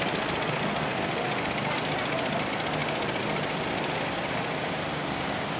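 Steady rushing noise of heavy surf breaking on the beach, with a low engine hum underneath.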